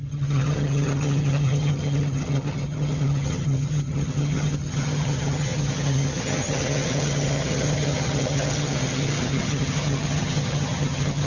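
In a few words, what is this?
race car engine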